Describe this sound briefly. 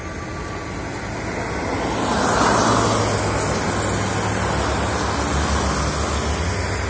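Road traffic at a city intersection.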